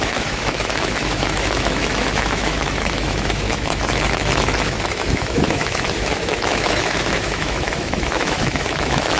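Rain falling steadily, with many separate drop hits, over a low steady rumble.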